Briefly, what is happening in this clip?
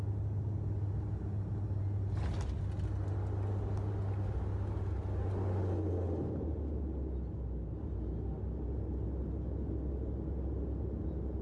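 Cabin sound of a turboprop airliner rolling along the runway: a loud, steady low propeller drone.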